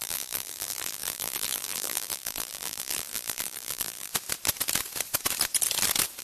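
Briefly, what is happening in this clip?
Hands working clamps and plywood panels into place on a workbench: irregular clicks and knocks with short squeaks and scrapes of wood and metal.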